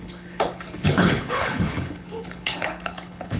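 A few light, scattered clinks and knocks of kitchen utensils and glassware, over a faint steady low hum.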